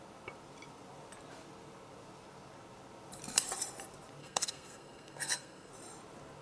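Kitchenware being handled: three short clusters of light clinks and clatters about a second apart, the first the loudest, over a faint steady hum.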